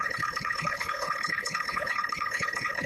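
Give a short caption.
Freshly overhauled Mitsubishi Fuso 8DC9 V8 twin-turbo diesel engine running at a steady idle.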